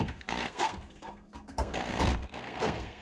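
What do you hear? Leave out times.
Backed-up water from a grease-clogged kitchen sink drain splashing and trickling out of the opened drain pipe into a plastic bucket, with scattered knocks of parts being handled.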